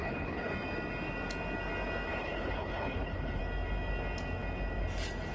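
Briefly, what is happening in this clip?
Union Pacific GP60 diesel-electric locomotives, each with a 16-cylinder EMD 710 engine, rumble past at low speed.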